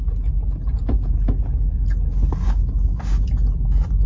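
Eating sounds: spoons clicking and scraping against bowls and someone chewing, with a few short bursts of noise, over a steady low hum.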